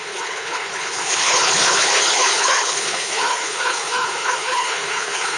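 King penguins calling: two long warbling calls with a rapidly wavering pitch, one starting about a second in and another about three seconds in, over a steady hiss of sea water.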